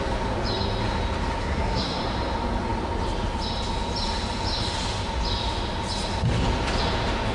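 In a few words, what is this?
room ambience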